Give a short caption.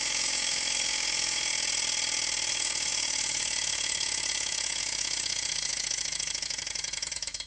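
Small alcohol-fired Stirling engine running fast with a steady mechanical rattle and whine from its pistons, flywheel and generator.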